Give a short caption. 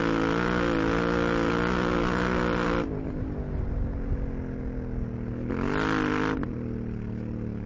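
Honda Africa Twin 1100's parallel-twin engine accelerating hard through the gears.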